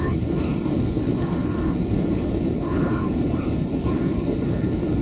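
Steady low roar inside the cabin of a Boeing 757-28A climbing after takeoff: engine and airflow noise from its two Rolls-Royce RB211-535E4 engines, with faint indistinct voices over it.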